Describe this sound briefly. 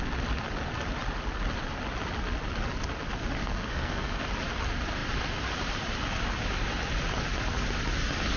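Steady rain on wet pavement.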